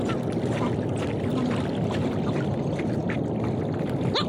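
Steady wash of open water lapping around the waders and decoys. Two short, sharp calls come near the end.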